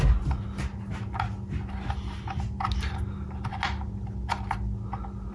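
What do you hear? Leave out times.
Irregular light clicks and taps of hard polymer holster parts (QLS fork and mounting plate) and a small screw being handled and fitted together by hand.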